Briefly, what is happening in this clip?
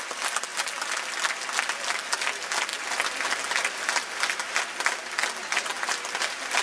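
Large crowd applauding: a dense, steady mass of many hands clapping.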